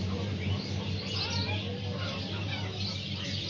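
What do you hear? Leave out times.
Many caged birds chirping and squawking.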